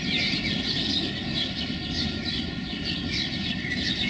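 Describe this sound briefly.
Small birds chirping busily and continuously, over a faint low rumble from a freight train moving away in the distance.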